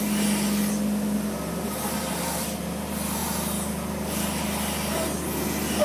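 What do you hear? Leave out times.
Pushback tug's diesel engine running steadily under load as it pushes a Boeing 777-300ER back from the gate.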